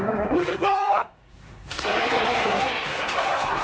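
Rapid machine-gun fire, broken about a second in by a woman's shout. The firing drops out for about half a second and starts again about two seconds in.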